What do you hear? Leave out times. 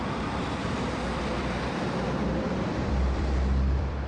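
Steady traffic noise mixed with heavy diesel engines running.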